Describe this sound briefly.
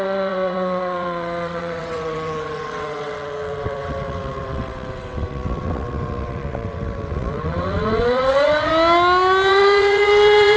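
E57 electromechanical motor siren sounding the fire-brigade alert.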